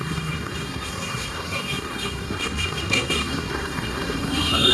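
Steady rain hiss and traffic on a wet street, with a motor vehicle engine idling at first. Clusters of short high beeps come through the first few seconds, and a louder, longer high beep sounds near the end.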